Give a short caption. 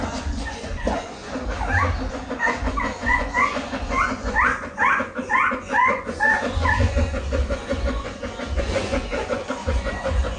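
Golden retriever whimpering in labour.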